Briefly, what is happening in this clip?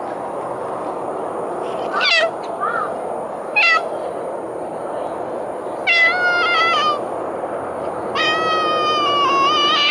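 A cat meowing repeatedly: three short meows.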